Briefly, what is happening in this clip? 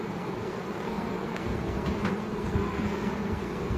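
Honeybees buzzing steadily over an open hive.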